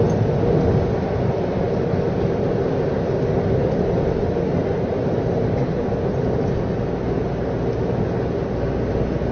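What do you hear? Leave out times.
Suzuki Jimny JB64 at a steady cruise, heard from inside the cabin: its turbocharged three-cylinder engine running under a steady rumble of tyres on the road.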